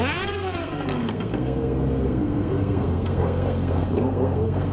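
Many motorcycle engines idling together in a packed street. One is revved sharply at the start, its pitch rising and then falling within about a second, and smaller revs follow later.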